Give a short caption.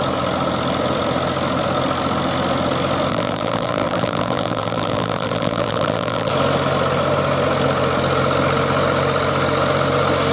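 Mahindra 475 DI tractor's four-cylinder diesel engine running steadily under load as it drags cage wheels and a leveling board through paddy mud.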